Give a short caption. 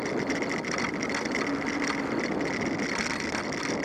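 Bicycle rolling along an asphalt path, heard through a camera mounted on the bike: steady rolling noise with a constant hum and scattered small ticks and rattles from bumps.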